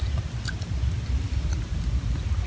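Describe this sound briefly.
Chewing and crunching on grilled crabs, with a few sharp cracks of shell over a steady low rumble.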